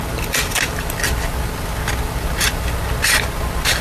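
Scissors cutting through paper: two sharp snips of the blades a little under half a second in, then a few softer cutting strokes.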